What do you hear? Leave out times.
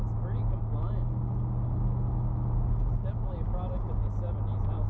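C3 Corvette's V8 engine and road noise heard from inside the cabin while driving.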